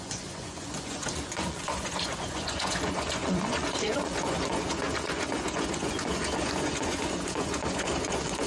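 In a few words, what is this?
bean masher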